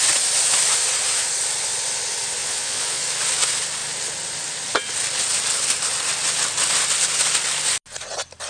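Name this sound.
cooking pot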